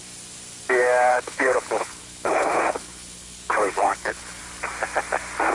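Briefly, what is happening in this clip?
Space-to-ground radio voice loop: short bursts of voices through a narrow-band radio link, the words hard to make out, with pauses between them. A steady hum and hiss lie underneath.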